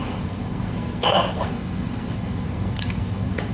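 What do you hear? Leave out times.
Handling noise as a wooden workbench frame is held and positioned for bolting.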